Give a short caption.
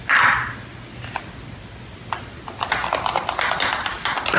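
Light, irregular clicking and crinkling of a plastic toy capsule and foil wrapper being handled, from a chocolate egg that has just been broken open.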